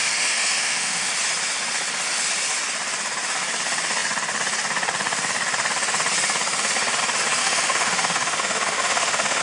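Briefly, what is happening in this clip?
UH-60JA Black Hawk's twin turboshaft engines running through start-up, a steady turbine whine over a loud hiss, as the main rotor turns up to speed.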